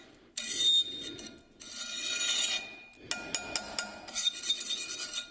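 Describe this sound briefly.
A steel hand file scraping across a forged carbon-steel chef's knife blade clamped in a vise, oxidized from a normalizing cycle.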